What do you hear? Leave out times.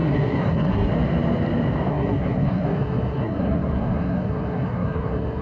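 Passenger train running away along the platform, its wheel-and-rail rumble fading steadily.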